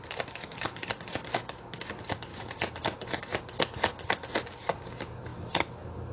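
Tarot deck being shuffled overhand, packets of cards dropped from one hand onto the other: a run of faint, irregular card clicks and slaps that stops about five and a half seconds in.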